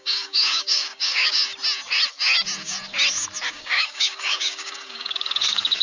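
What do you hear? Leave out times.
Snipe calls from a bird-trapping lure recording: many short harsh calls overlapping in a dense run.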